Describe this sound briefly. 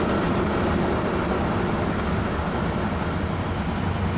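Steam train of locomotive 65 018 and its passenger coaches rolling past, the wheels clicking over the rail joints, the sound slowly fading as the train draws away.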